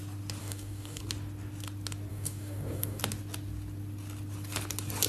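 Yellow backing liner being peeled off self-adhesive foam gasket tape as the tape is pressed down onto a panel: faint, scattered crackles and ticks, with a louder cluster of them near the end.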